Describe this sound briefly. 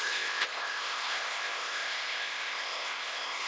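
Dyson V8 Absolute cordless stick vacuum running on its maximum setting with a crevice nozzle: a steady rush of air under a high motor whine.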